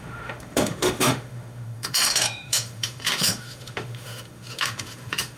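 Metal clicks and knocks from a 1956 Bolex H-16 Reflex 16mm camera being handled: its side door unlatched and lifted off and the spool shafts and film-path parts inside touched. The sharp clicks come irregularly, about ten of them, a few in quick pairs.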